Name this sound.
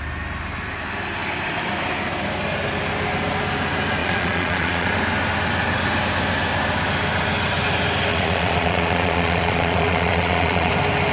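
electric motor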